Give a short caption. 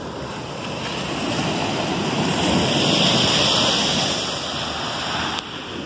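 Sea surf on a beach.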